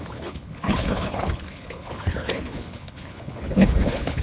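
Wind rumbling on the microphone over the sound of a boat at sea, coming in uneven gusts, strongest about four seconds in.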